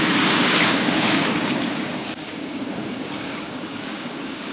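Ocean surf washing up the beach, with wind buffeting the microphone, louder in the first two seconds.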